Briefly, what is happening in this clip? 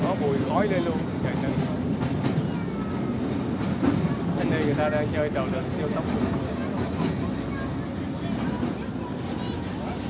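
Small open-carriage amusement-park train running, heard from inside a carriage: a steady low rumble with a few sharp clicks and knocks.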